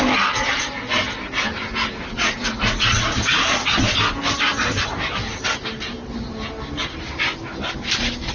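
Two Australian Shepherds panting after rough play, with scuffling bursts near the start and about three and a half seconds in, and quick clicks of claws on the tile floor as they move about.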